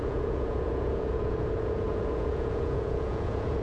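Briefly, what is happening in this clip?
Jeep Renegade driving along.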